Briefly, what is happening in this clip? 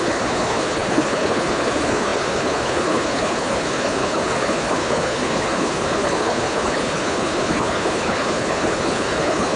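Steady rush of water cascading over boulders down a shallow rocky waterfall stream.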